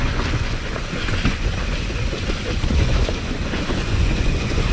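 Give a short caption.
Wind buffeting the microphone of a mountain bike rider descending a rough dirt trail, with steady tyre rumble and occasional knocks and rattles from the bike over the ground.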